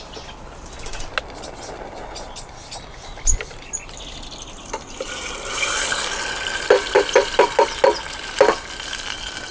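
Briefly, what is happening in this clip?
A metal spoon stirring and scraping in a metal saucepan.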